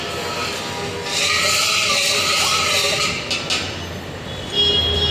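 A long-handled steel spatula scraping around the inside of a large stainless-steel karahi holding water. The metal pan rings in steady tones, with a few sharp clicks a little past halfway.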